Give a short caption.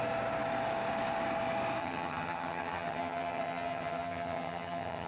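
Bissell PowerClean compact upright carpet washer switched on and cleaning carpet.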